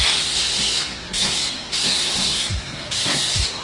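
Aerosol can of Dupli-Color glossy black vinyl and fabric spray paint hissing in repeated passes, about four bursts of a second or so with short breaks between, as a third, slightly thicker coat goes onto plastic interior trim panels.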